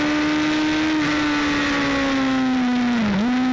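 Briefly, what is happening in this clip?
Racing motorcycle engine heard from an onboard camera, over steady wind and road noise. The engine climbs in pitch under acceleration.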